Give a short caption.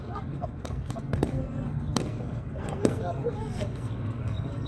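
Pickleball rally: sharp, irregular pocks of paddles striking the hollow plastic ball and the ball bouncing on the hard court, over a steady low hum.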